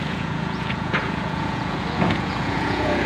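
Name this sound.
motorcycle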